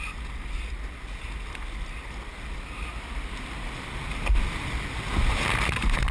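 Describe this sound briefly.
Whitewater rushing around a slalom kayak with splashing paddle strokes, heard close to the water from the boat's deck.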